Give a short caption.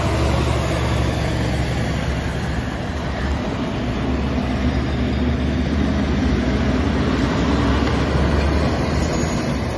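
Heavy diesel trucks passing one after another, engines pulling through the bend.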